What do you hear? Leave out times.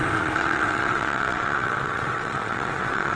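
Mash Cafe Racer 250 motorcycle engine running at road speed, heard from a handlebar-mounted camera.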